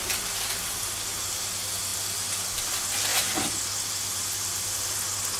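Raw burger patty frying in hot oil in a pan: a steady high sizzle with a couple of louder crackles.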